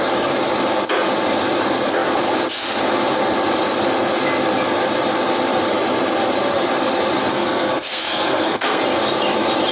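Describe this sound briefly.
Drilling rig floor machinery running with a steady loud din, broken by metal clanks of pipe-handling tools. Sharp bursts of hissing come several times.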